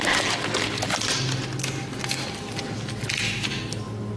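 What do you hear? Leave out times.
Rubber gloves being pulled onto the hands, with faint crinkling, stretching and sharp little clicks. The sound comes in two bursts.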